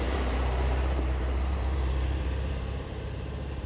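An old truck's engine running as it drives past close by on a gravel track, with a motorcycle engine running under it.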